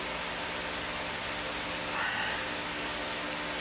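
A steady low hiss and faint hum, with one soft scrape a little past two seconds in, as a wire loop tool is pulled through oil-based modelling clay.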